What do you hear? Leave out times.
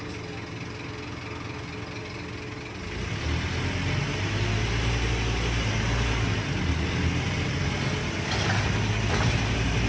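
Scania N230UD double-decker bus's five-cylinder diesel engine heard from inside the upper deck.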